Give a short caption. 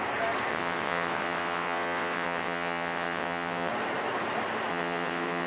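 Truck-show ambience: diesel truck engines idling steadily, with background voices.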